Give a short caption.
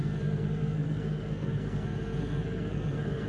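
Yamaha 40 hp tiller outboard motor pushing a small boat along at steady throttle: a constant engine drone over a rush of water and air noise.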